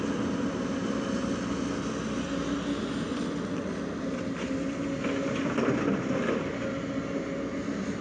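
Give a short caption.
JCB tracked excavator's diesel engine and hydraulics running steadily under load with a held hum, while broken rock clatters as the bucket digs and dumps into a dump truck's steel bed.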